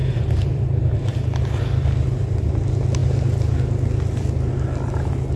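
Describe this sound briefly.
Footsteps on a forest floor of dry conifer needles, twigs and leaves, with scattered crackles and snaps, over a steady low rumble.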